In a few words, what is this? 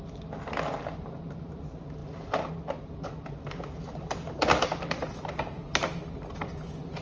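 plastic bag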